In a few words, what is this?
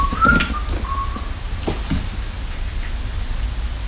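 whistling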